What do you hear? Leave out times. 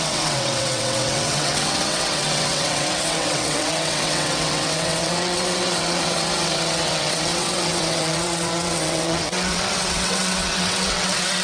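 Several two-stroke chainsaws running at once, their pitch rising and falling with the throttle as they cut into wood.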